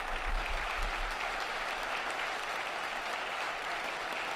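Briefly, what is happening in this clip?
Audience applause in a large hall, steady throughout, with a few low bumps.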